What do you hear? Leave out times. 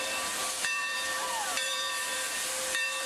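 Santa Fe 3751, a 4-8-4 steam locomotive, letting off loud steady steam hiss with a long, unbroken whistling tone over it and a regular beat of short chuffs.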